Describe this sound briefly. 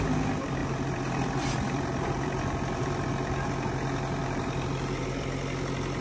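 LiuGong backhoe loader's diesel engine running steadily.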